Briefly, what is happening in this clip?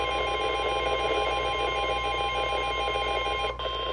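NOAA Weather Radio's 1050 Hz warning alarm tone sounding steadily from a weather alert radio's speaker, signalling that a warning is about to be read.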